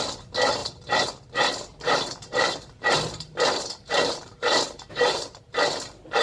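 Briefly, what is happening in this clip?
Dried wild seeded-banana (chuối hột) pieces rattling and sliding in a metal frying pan as it is tossed.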